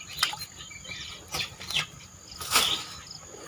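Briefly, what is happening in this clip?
Outdoor rural ambience: scattered bird chirps and short calls with a faint steady high insect hum.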